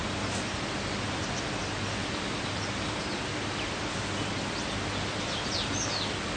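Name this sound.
ambience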